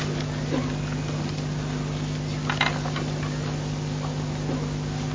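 Steady low electrical hum over hiss, with a few faint, brief sounds about a second and about three seconds in.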